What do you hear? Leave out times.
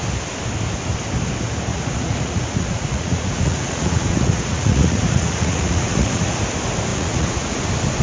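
Small waves breaking and washing up a sandy beach in a steady hiss of surf, with a fluctuating low rumble of wind on the microphone.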